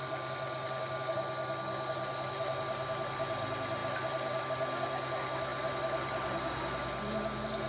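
Manual lathe running steadily, a constant machine hum with a fast, even pulsing.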